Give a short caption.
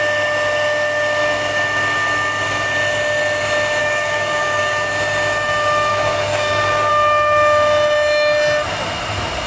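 CNC router spindle running with a steady high-pitched whine over the hiss of its bit cutting into a wooden door panel.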